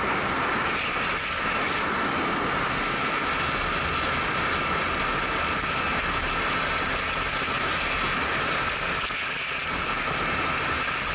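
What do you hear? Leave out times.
Steady wind and road noise from riding a Yamaha Neos scooter at speed, with the scooter's small engine running evenly underneath.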